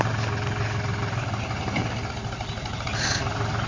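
Deutz-Fahr Agrolux 50 tractor's diesel engine running as a low, steady hum while it pulls a trolley loaded with straw.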